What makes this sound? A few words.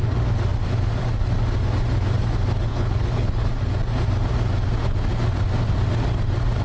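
truck engine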